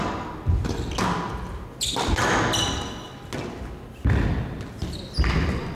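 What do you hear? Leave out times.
Squash rally.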